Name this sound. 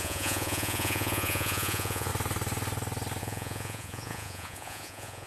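motorcycle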